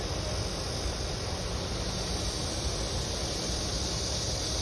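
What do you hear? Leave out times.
Steady outdoor city ambience.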